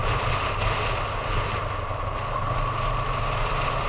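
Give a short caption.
Motorcycle engine running steadily at cruising speed, with wind noise over the camera microphone.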